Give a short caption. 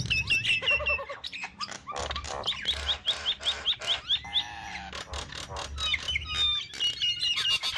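Javan mynas (jalak kebo) calling without pause: a dense run of harsh squawks, chattering and clicking notes, from a bird-lure recording.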